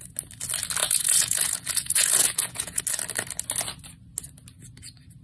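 Foil wrapper of a Yu-Gi-Oh King's Court booster pack being crinkled and torn open: a dense crackling that starts about half a second in and stops about four seconds in.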